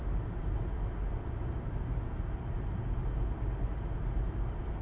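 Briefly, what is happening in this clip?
Steady low rumble of road and engine noise inside a moving Maruti Suzuki Baleno's cabin.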